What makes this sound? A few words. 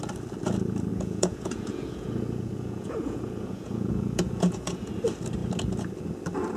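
cat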